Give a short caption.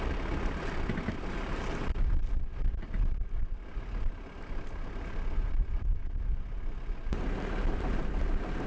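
Recovery truck's engine running steadily to drive its crane and winch while a stuck motorhome is hauled out on the cable, a heavy low rumble.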